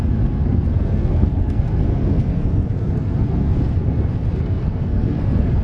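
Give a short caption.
Airbus A380 cabin noise at takeoff thrust.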